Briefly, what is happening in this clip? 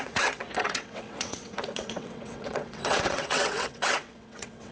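Teardown handling of a car's plastic front-end parts and fasteners: a run of sharp clicks and knocks with short scraping, rattling bursts.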